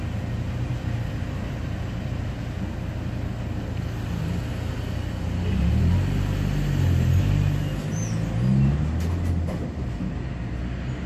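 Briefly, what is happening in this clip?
Steady low rumble inside a Tatra T4D tram, with road traffic passing close outside.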